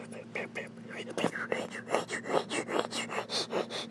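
A person whispering: quick, irregular breathy strokes with no clear words, louder from about one and a half seconds in, over a faint steady low hum.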